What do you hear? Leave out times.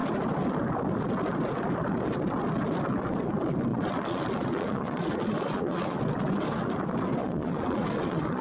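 Strong wind blowing across the microphone: a loud, steady rushing noise, with brief hissier gusts now and then.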